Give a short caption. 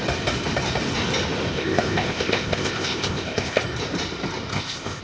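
Parcel train's covered wagons passing close at speed, their wheels clacking steadily over rail joints.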